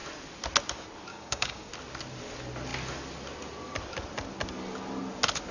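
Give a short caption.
Typing on a computer keyboard: irregular, scattered key clicks, some sharper and louder than others.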